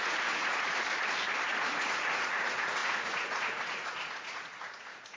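Audience applauding: dense, even clapping that fades away over the last two or three seconds.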